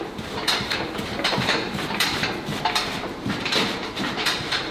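Loaded strongman yoke rattling and clanking with each step as it is carried, the plates shifting on their pegs, with a few knocks a second.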